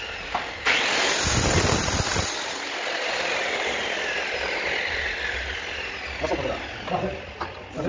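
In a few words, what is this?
angle grinder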